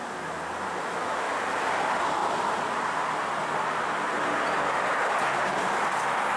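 Road traffic passing: the noise of a car's tyres and engine swells to its loudest about halfway through and then fades away.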